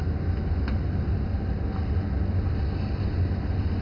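A steady low hum with a few faint, light clicks, the clearest at the start and about half a second in.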